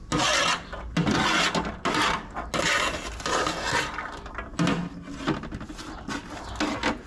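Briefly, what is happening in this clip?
A plastic bowl scraping and knocking on a perforated aluminium tray as pomegranate arils are scooped up, a long run of sharp clicks and scrapes.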